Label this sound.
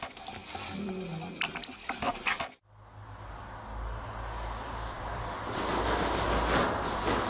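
knocks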